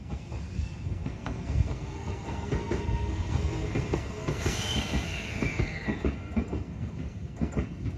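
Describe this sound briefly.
E653-series limited express electric train pulling out at low speed, with a low rumble and wheels clicking over the rail joints.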